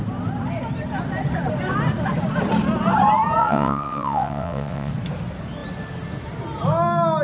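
Steel roller coaster train running along its track with a steady low rumble, riders' shouts rising and falling about two and a half to three and a half seconds in. A person's voice comes in near the end.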